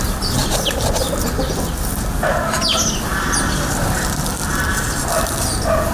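Chickens clucking in the background, a few short calls in the second half.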